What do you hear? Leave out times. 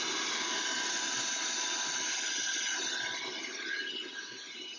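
Handheld vacuum cleaner switched on and running, sucking up wood sanding dust from a model ship hull.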